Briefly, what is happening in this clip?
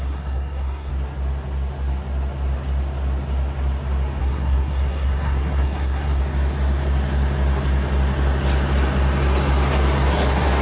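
Small diesel switcher locomotive approaching on a freight train, its engine pulsing with a steady low beat that grows gradually louder.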